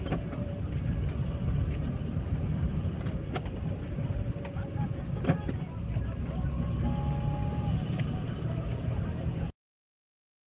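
Steady low rumble of a car driving, heard from inside the cabin, with a few sharp clicks and knocks. The sound cuts off suddenly just before the end.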